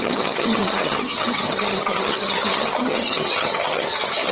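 Robosapien V1 toy robot's small motors and plastic gearboxes running as it moves its arms and body, with a rapid irregular clicking and a faint high whine.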